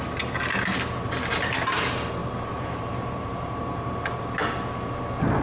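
Soda vending machine humming steadily, with a few sharp clicks from its money and selection mechanism as it is worked. A louder thud comes near the end.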